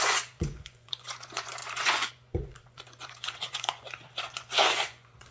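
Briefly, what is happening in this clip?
Clear plastic parts bags crinkling and rustling as they are opened and emptied of propeller blades, a plastic prop hub and small screws, in irregular crackly spells with a few light knocks.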